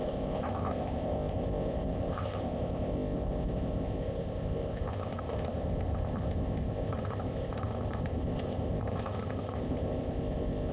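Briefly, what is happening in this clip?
Steady road and engine noise of a car driving, with faint short ticks now and then.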